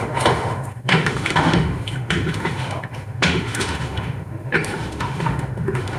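Wooden spoon stirring mutton through thin yogurt gravy in an aluminium pot over high heat: wet sloshing and squelching of the gravy, with irregular scrapes and knocks of the spoon against the pot about once a second.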